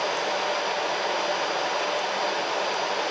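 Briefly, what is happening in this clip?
CC 203 diesel-electric locomotive standing at idle, its engine and cooling fans giving a loud, steady blowing noise with a faint constant hum.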